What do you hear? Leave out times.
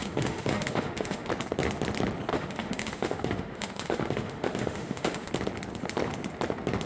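Firecrackers set off on the ground, bursting in rapid, unbroken succession as a dense crackle of bangs.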